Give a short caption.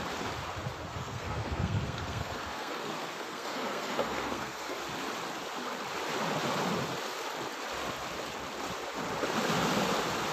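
Small sea waves washing onto a pebble shore and against a stone seawall.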